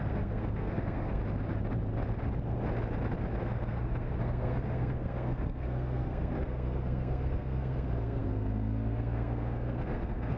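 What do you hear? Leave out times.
BMW R1200GSA's boxer-twin engine running steadily under way, with wind noise on the microphone.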